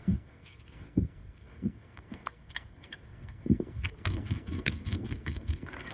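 Dry ingredients tipped from small bowls into a granite mortar, with light clicks and rustles as bowls are handled. There is a quick run of clicks about three and a half seconds in.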